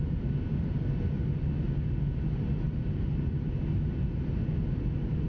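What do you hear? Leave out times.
Steady jet engine and airflow noise inside the cabin of a Boeing 737-800 airliner on approach to land, heard from a seat over the wing: an even low rumble with a faint steady hum above it.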